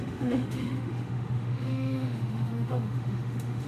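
Warehouse store ambience: a steady low hum with faint, indistinct voices of other shoppers.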